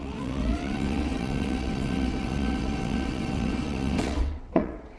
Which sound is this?
Sound effects > Other mechanisms, engines, machines
Hydraulics Moving (shorter)
machine, machinery